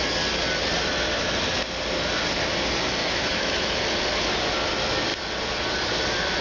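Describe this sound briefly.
Ford 655C backhoe loader's diesel engine running steadily, heard close up as a constant loud drone.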